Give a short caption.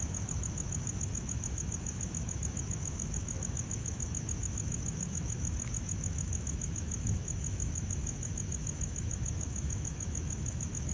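Crickets chirping in a steady, high-pitched continuous trill over a low rumble.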